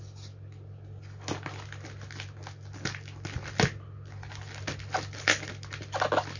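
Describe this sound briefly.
Small scissors snipping and slicing through packing tape on a cardboard parcel, with irregular snips and the tape and cardboard crackling and tearing.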